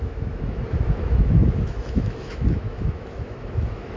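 Wind buffeting a phone's microphone, a low irregular rumble, with bumps from the phone being handled and steadied.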